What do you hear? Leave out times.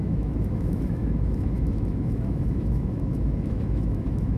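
Steady cabin noise of a jet airliner in flight, heard from a window seat: an even, deep rumble of engines and rushing air, with a faint steady high tone above it.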